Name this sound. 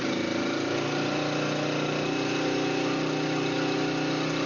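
motorcycle exhaust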